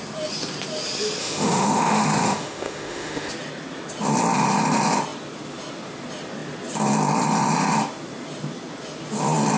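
Boston Terrier snoring: slow, even snores about a second long, roughly every two and a half seconds. A single sharp click about a third of the way through.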